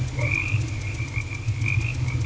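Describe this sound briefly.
A chorus of frogs croaking, a continuous run of short, rapidly repeated calls, over a steady low hum.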